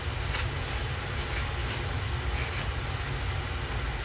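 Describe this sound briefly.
A steady low background hum, with a few short rustles and scrapes of paper and a craft bottle being handled on a cutting mat.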